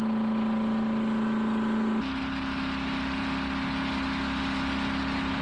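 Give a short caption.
A 6.0-litre LS V8 in a Yamaha WaveRunner FZR jet ski running hard under way.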